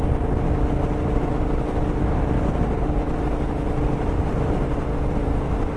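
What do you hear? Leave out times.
Royal Enfield Interceptor parallel-twin engine, bored out to 865cc and breathing through high-flow headers and mufflers, running steadily under way in sixth gear.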